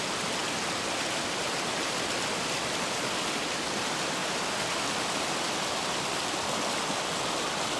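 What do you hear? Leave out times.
Fast mountain river rushing past, a steady, even noise of flowing water with no let-up.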